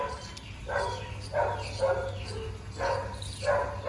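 Dog breathing hard through its nose with its mouth clamped shut on a mouse, giving a short nasal huff about every three-quarters of a second.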